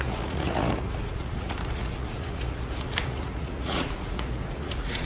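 Outer zip and leather upper of a Royal Enfield mid-rise leather touring boot being worked closed by hand: soft scraping and rustling with small clicks, over a steady low hum.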